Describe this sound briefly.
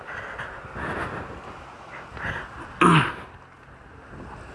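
Wind buffeting the microphone of a moving motorcycle, rising and falling in gusts.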